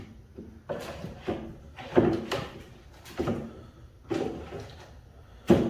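Clamps being set and tightened on a wooden glue-up: about seven sharp clacks and clatters as the clamp jaws slide on their bars and knock against the wood, the loudest about one and a half seconds in and near the end.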